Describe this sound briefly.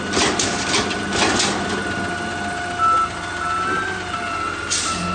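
Automated side-loader garbage truck working a cart pickup: a steady hydraulic whine runs under repeated metallic clanks and knocks as the arm grabs, lifts and dumps a cart.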